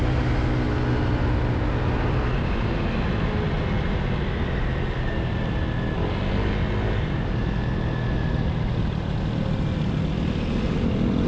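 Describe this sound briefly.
Scooter engine running under way, its pitch rising and falling a few times as the throttle changes, over a steady rush of wind and road noise.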